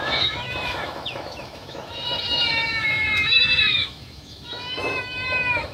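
Drawn-out animal calls, several in a row. The longest lasts nearly two seconds, and the pitch drops at the end of each call.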